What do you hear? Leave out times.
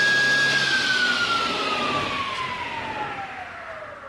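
A few knocks and clicks of handling.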